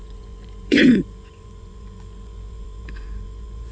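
A woman gives a single short cough about half a second in, from someone who is sick. A steady low hum runs underneath.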